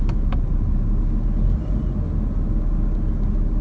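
Audi Q7's 3.6-litre VR6 engine idling in park, a steady low rumble heard from inside the cabin, with two light clicks just after the start.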